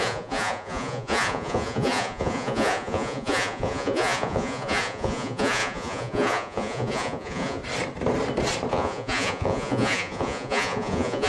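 Plow plane cutting a groove along the edge of a board in quick, short, choppy strokes, about three a second, each a rasping scrape of the iron through the wood. The cut is finished at the far end first and then worked gradually back along the board.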